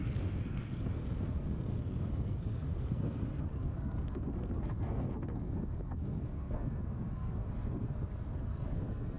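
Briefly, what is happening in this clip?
Steady wind buffeting a bike-mounted action camera's microphone while a mountain bike rolls along a gravel dirt road, with the low rumble of the tyres on the gravel.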